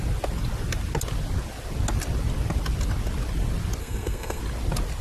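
Light, irregular clicks and taps of small push-on wire connectors being worked off the pins of an HP 9120A printer's sensor board, with one sharper click just over a second in.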